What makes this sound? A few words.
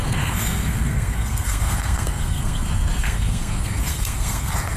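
insects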